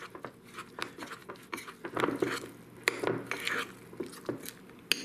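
Metal spoon stirring a thick oat-and-fig cookie dough in a ceramic bowl: irregular clinks and scrapes of the spoon against the bowl, stopping near the end.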